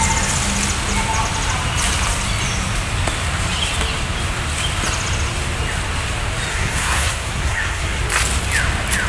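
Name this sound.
outdoor ambience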